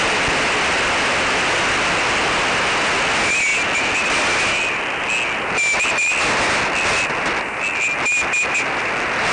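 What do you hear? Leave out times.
Loud shortwave static from an ANAN-10 (Hermes) software-defined radio being tuned across the 75-metre amateur band: a steady hiss with crackles and a few short whistles.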